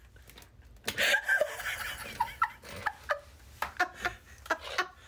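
A person laughing hard: a loud, breathy burst about half a second in, then a run of short laughs about three a second.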